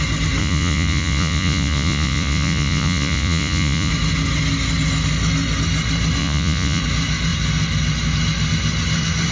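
Emissions-deleted Duramax LML 6.6-litre V8 turbodiesel idling steadily in extreme cold after a cold start.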